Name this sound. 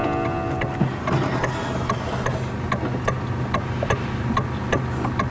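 mantel clock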